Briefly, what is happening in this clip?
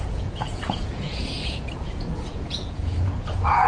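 Animal calls over a steady low background.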